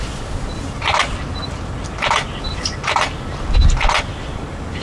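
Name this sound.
camera shutter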